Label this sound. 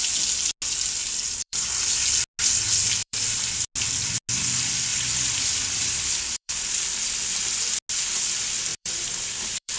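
frying food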